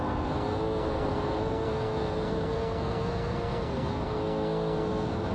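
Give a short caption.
Trophy truck engine revving hard under acceleration. The pitch climbs and falls back at each gear change as it pulls through the gears.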